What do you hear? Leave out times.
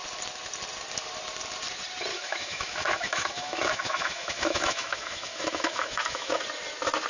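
Kitchen knife slicing peeled taro on a plastic cutting board.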